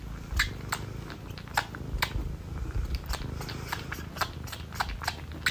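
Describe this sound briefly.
Cat chewing and nibbling at a person's hair close to the microphone.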